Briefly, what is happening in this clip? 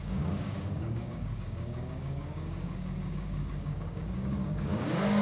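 Modified drift cars' engines running in the yard and revved hard several times.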